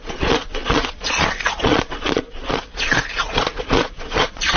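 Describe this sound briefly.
Ice coated in matcha powder being crunched and chewed in the mouth, a dense, unbroken run of sharp crackling crunches.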